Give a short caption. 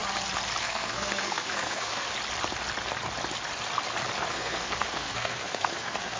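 Raw potato fries deep-frying in hot oil just after going in.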